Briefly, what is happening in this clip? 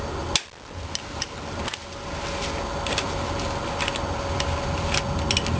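Ratchet wrench clicking in uneven runs, with the odd clink of the steel socket, as the connecting-rod cap nuts are loosened to get at a suspected spun rod bearing.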